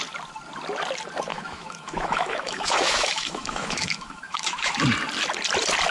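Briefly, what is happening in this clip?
A hooked pike thrashing and splashing at the water's surface right beside the boat.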